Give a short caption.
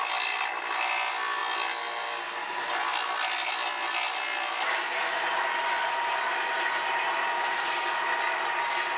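Ryobi belt and disc sander running, with dry Osage orange wood grinding against the abrasive as a walking-stick blank is shaped.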